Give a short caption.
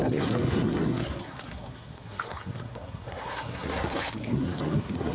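Wind buffeting the camera microphone with a low, gusty rumble.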